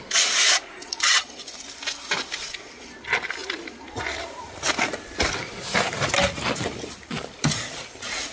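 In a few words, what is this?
scraping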